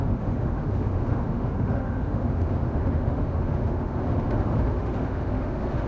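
Steady road and engine noise heard inside a car cruising along a narrow paved road, a low rumble with no sudden events.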